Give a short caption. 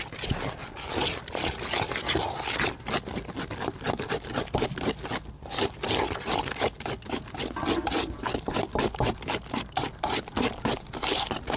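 A wire whisk beating a flour and egg batter in a stainless steel mixing bowl: quick, repeated strokes scraping and clicking against the metal.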